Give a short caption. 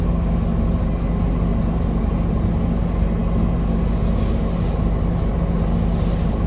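Scania N230UD double-decker bus's five-cylinder diesel engine idling steadily while the bus stands still, heard from inside the lower-deck saloon.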